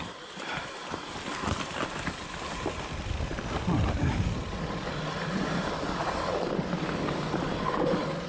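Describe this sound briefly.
Specialized Turbo Levo electric mountain bike riding down a forest dirt trail: tyres rolling over dirt and roots with scattered knocks and rattles from the bike.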